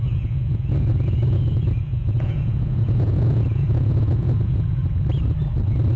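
Loud, steady low rumble picked up by an outdoor wildlife camera's microphone, with a few faint, short bird calls above it now and then.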